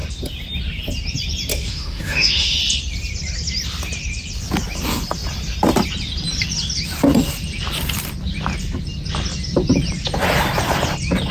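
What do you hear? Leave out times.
Songbirds chirping and singing in the background, broken by scattered sharp knocks and clicks of cooking gear being handled while the omelet is prepared.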